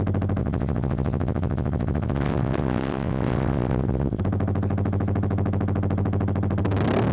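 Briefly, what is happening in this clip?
Yamaha R15 V3's 155 cc single-cylinder engine through an SC Project full-system exhaust, idling and being blipped.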